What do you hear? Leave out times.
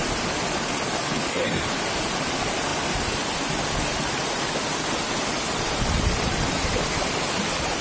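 Muddy floodwater rushing and churning as it pours over a small drop, a loud, steady roar of falling water.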